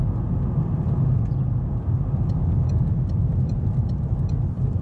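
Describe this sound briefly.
Car driving along a road.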